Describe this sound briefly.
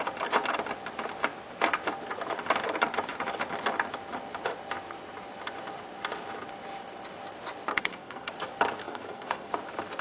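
Indian ringneck parakeet's beak nibbling and gnawing at an espresso machine's drip-tray grille: an irregular run of small sharp clicks and taps.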